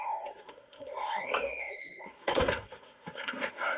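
Wooden door hinge creaking in long, drawn-out squeaks as the door swings open. A single loud thump follows about two and a half seconds in, with small knocks and clicks around it.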